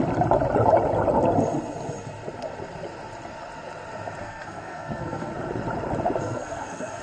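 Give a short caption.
Scuba divers' exhaled regulator bubbles gurgling underwater, heard through the camera's underwater housing.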